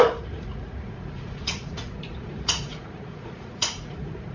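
Kitchen scissors snipping through a rack of grilled pork ribs: four sharp snips about a second apart, the first the loudest.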